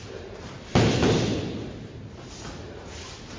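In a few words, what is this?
boxing glove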